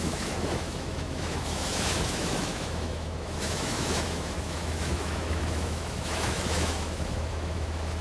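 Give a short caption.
Boat under way: a steady low engine hum, with water rushing and splashing along the hull in recurring surges and wind buffeting the microphone.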